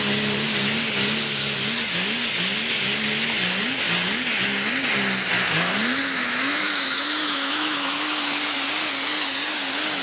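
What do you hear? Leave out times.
A super stock diesel pulling truck, a Ford Super Duty, running at full throttle down the track with the sled behind it. The engine note holds steady, wavers up and down several times.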